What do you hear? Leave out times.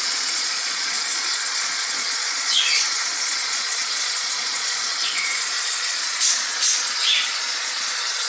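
Aerosol shaving cream spraying from the can in one long steady hiss, with a few short sputters as the foam spits out.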